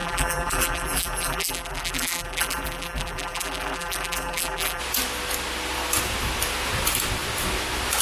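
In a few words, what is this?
throttle assembly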